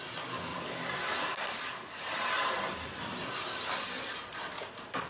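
Handling of a ski-waxing iron and wax block on a ski: soft rubbing and scraping, with a sharp click about one and a half seconds in and a knock about five seconds in.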